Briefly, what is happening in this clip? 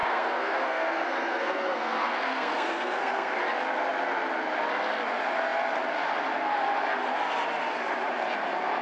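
A field of 360 sprint cars racing on a dirt oval. Their 360-cubic-inch V8 engines run continuously, several at once, their pitch rising and falling as the cars accelerate off and lift into the corners.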